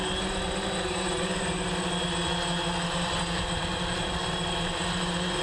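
DJI Phantom 3 quadcopter's electric motors and propellers in flight: a loud, steady hum of several pitches held level.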